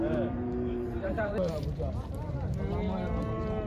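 Calves mooing: about three long, drawn-out calls in a row.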